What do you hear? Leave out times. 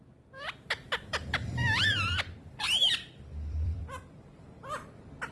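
Rose-ringed parakeet (Indian ringneck) making short warbling calls and sharp chirps in a courtship display.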